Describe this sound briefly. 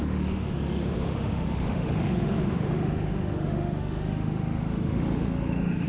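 Go-kart engine running hard, heard from on board the kart, its pitch rising and falling as it accelerates and slows through the corners, with other karts' engines close by.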